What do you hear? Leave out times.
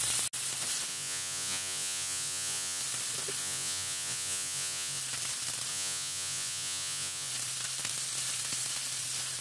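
Slices of pork belly sizzling steadily in a nonstick frying pan, with a couple of sharp clicks.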